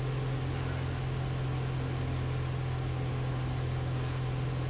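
Sonex homebuilt light aircraft's engine and propeller running steadily in flight: a constant low hum over an even hiss, dropping slightly in pitch at the very end.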